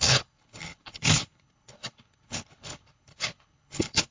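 Long fan screws being started by hand through plastic fan frames into a radiator: a series of short scrapes and clicks of screw and plastic against metal, the loudest a little over a second in.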